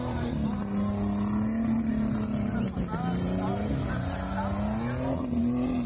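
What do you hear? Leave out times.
Off-road 4x4 race vehicle's engine running hard through deep mud.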